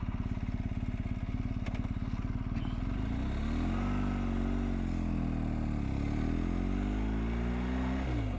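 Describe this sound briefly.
BMW GS Adventure motorcycle engine running on the road.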